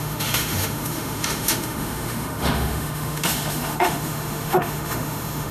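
A vinyl LP being handled and laid onto a turntable platter: a soft thump about two seconds in, then several separate light clicks and taps, with a cluster of clicks near the end, over a steady low hum.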